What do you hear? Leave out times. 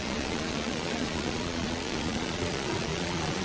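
Steady noise of a stream's rushing water.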